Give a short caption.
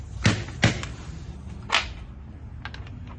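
Cordless impact wrench running in several short bursts on a car's wheel lug nuts.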